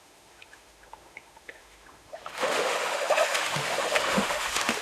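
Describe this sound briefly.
Pool water splashing from a swimmer's strokes and kicks.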